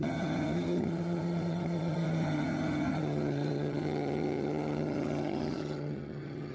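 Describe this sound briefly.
Speedway motorcycle's single-cylinder engine running on the dirt track, its pitch rising and falling as the throttle is worked.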